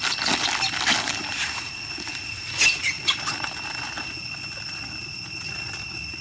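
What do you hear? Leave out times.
Steady, high-pitched insect drone on two even tones, with short rustles and knocks from close by.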